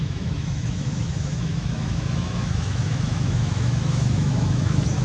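Steady low rumble with an even hiss over it: continuous outdoor background noise, with a few faint, brief high chirps.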